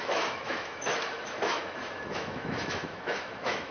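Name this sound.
train wheels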